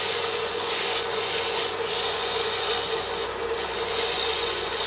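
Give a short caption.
220-grit sandpaper held against a small wooden workpiece spinning on a lathe: a steady scratchy hiss of abrasive on wood over the lathe's steady hum. The hiss breaks off briefly a few times.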